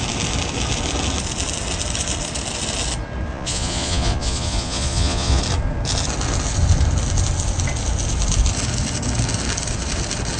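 Arc welding on a steel exhaust pipe joint: the arc crackles and hisses steadily. It breaks off briefly about three seconds in and again about five and a half seconds in.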